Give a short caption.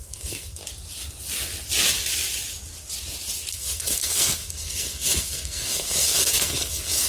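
Irregular handling noises: rustling and crinkling with scattered sharp knocks.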